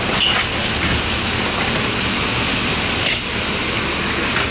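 Steady rumble of an idling airport shuttle bus under a covered bus lane, with suitcase wheels rolling on pavement and a handful of sharp knocks spread through.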